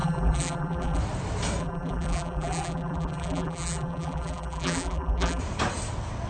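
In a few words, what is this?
engine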